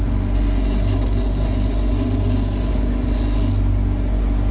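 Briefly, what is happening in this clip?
Outboard motor running steadily, a constant low hum.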